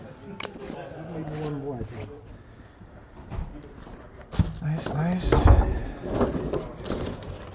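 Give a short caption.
Cardboard shoe boxes, lids and paper being handled on a counter: a few sharp knocks and rustles, with voices in the background.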